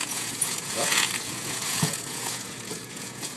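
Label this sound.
plastic wrap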